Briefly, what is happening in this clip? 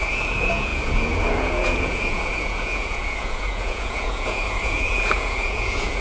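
A steady, high-pitched insect drone that wavers slightly. Under it are a low rumble and soft scratching of gloved hands working through loose potting soil.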